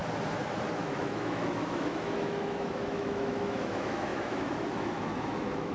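Backhoe loader's diesel engine running close by, loud and steady, with a held tone standing out for a couple of seconds midway.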